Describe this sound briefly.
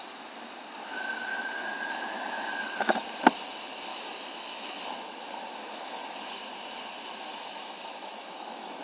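Steady rushing wind and road noise from a motor scooter riding along a road, with the engine barely showing through.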